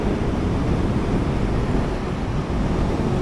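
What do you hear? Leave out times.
Aprilia Tuono V4 1100's 1077 cc V4 engine heard on board while riding, running at a fairly steady cruise with a slight rise in pitch a few times, under a constant rush of wind and road noise.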